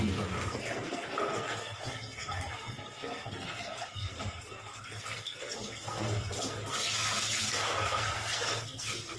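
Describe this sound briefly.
Water sloshing and splashing as laundry gets its final rinse by hand in a plastic basin, with water scooped and poured from a plastic dipper.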